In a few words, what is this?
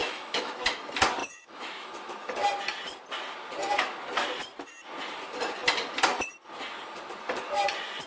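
welding machine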